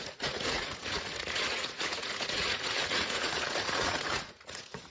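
Clear plastic bag crinkling and rustling as a silicone mold is unwrapped from it by hand. The crinkling stops about four and a half seconds in.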